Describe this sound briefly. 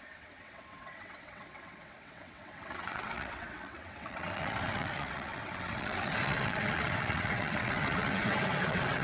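Two Class 37 diesel-electric locomotives with English Electric V12 engines, top-and-tailing a rail head treatment train, running through the station.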